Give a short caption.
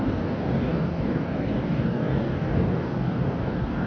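Steady low roar of machinery at an airliner's gate, heard from the jet bridge at the aircraft door.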